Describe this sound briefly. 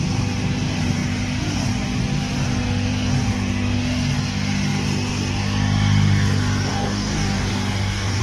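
Petrol brush cutter running steadily as it cuts grass.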